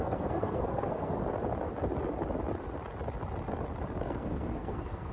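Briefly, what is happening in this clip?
Steady rumble from a moving car: road and wind noise.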